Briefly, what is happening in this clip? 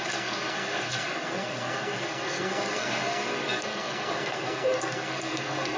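Paracord and a plastic buckle being handled at close range: soft rustling and scattered small clicks over a steady background hiss.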